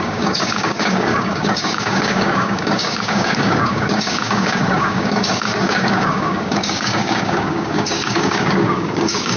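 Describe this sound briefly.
Automatic pants-hanger spring clip bending machine running.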